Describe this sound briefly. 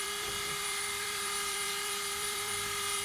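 Dremel rotary tool with an engraving bit running at a steady high whine while engraving into weathered wood.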